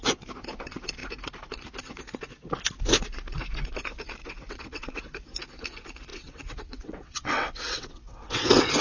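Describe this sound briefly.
Close-miked eating sounds: chewing and slurping of noodles and sauce, with many sharp clicks of chopsticks against a ceramic bowl.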